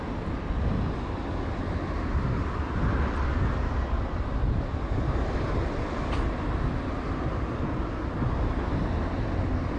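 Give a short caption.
Steady road traffic from a busy city street, cars passing continuously.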